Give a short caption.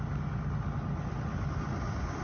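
Vehicle engine running at a steady speed, a constant low hum.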